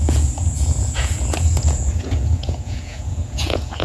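Scattered light taps and clicks, about eight in four seconds, over a low steady hum. A faint high whine stops about halfway through.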